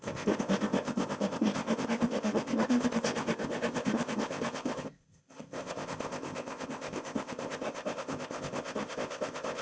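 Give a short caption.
Hand sawing through a wooden board with a thin saw blade: fast back-and-forth strokes rasping along a curved cut, stopping briefly a few times and starting again.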